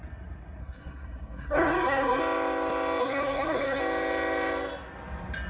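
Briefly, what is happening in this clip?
Union Pacific diesel locomotives' air horn sounding for a grade crossing.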